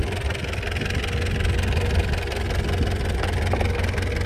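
Fishing boat's engine running steadily with a low rumble, heard from the deck while the longline is hauled in. There is a single light knock just after the start.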